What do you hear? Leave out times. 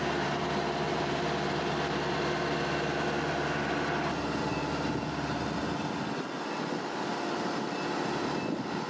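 Kubota DC-105X combine harvester's diesel engine running steadily while it unloads threshed rice through its unloading auger.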